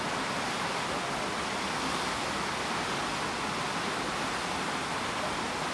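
Steady rushing noise of wind and water streaming past a moving coastal ship, even throughout, with no distinct events.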